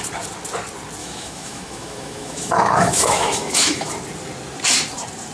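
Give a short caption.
Dogs at play.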